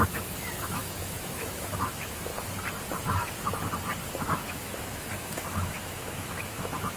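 Short, irregular animal calls, a few each second, over a steady high hiss.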